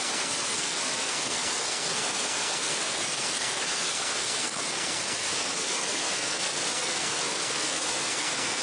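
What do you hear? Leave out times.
Waterfall pouring into its pool: a steady, unbroken rush of falling water.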